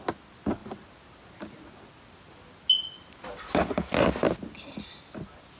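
Small toys and paper props being handled: scattered light taps and clicks, a brief high squeak about two and a half seconds in, and a louder burst of rustling a little past the middle as a paper present is opened.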